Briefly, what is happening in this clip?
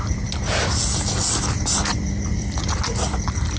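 Two people eating instant noodles with chopsticks close to the microphone: slurping and chewing, with scattered short wet smacks and clicks, over a low steady hum.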